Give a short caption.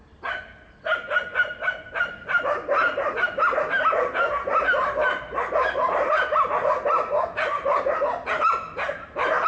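Several dogs barking and yipping, many rapid barks overlapping with no break.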